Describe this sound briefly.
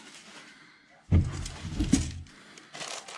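Thin clear plastic bags crinkling as they are handled and opened, with a few dull knocks along the way.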